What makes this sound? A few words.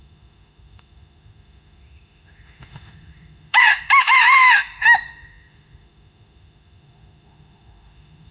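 rooster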